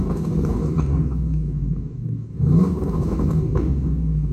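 Cammed 5.3-litre V8 of a 2006 GMC Sierra, with long-tube headers and Cherry Bomb glasspack mufflers, revved up twice onto the two-step rev limiter: each burst rises quickly and then holds a steady note, the first about two seconds long, the second just over one. Through the glasspacks it comes out too quiet.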